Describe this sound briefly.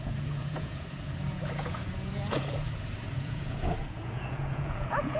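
River water moving around a bamboo raft as it is poled downstream, over a steady low hum, with two sharp knocks and some distant voices.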